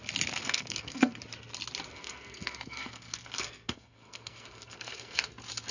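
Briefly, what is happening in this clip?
Plastic shrink-wrap crinkling and tearing as it is worked off a CD jewel case by hand. It comes in irregular rustling bouts, with a few sharp clicks from the case.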